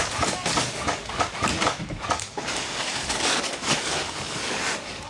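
Hurried footsteps crunching through dry fallen leaves, a quick run of about four or five steps a second that turns into a steadier shuffling rustle about halfway through.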